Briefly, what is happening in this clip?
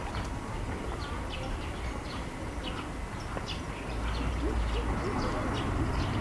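Outdoor spring park ambience: birds chirping and calling throughout, with occasional low rumbles.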